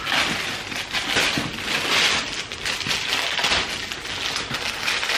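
Clear plastic protective wrap crinkling and rustling as it is pulled and peeled off a new handbag's strap, in irregular handling noises with a few louder crackles about two seconds in, nearly four seconds in and just before the end. The wrap is stubborn and hard to get off by hand.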